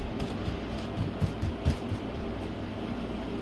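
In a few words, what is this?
footsteps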